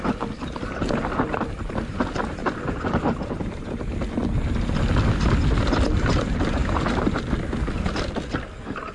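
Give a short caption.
Wind buffeting the microphone over constant rattling and knocking from riding a rough, bumpy trail.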